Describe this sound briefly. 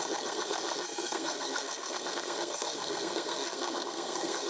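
A few light clicks and knocks of a utensil against a bowl.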